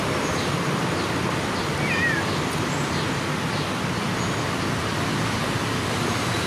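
A kitten gives one short, high, wavering mew about one and a half seconds in, over a steady background hiss.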